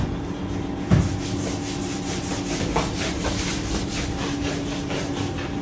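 Dough being pressed and rolled out on a floured wooden table: soft rubbing strokes with a few light knocks, the loudest about a second in. A steady low hum runs underneath.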